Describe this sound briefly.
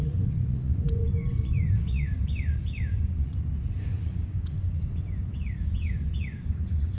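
Songbirds chirping in many short high notes.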